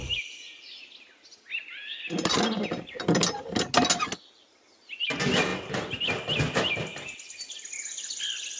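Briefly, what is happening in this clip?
A cow mooing.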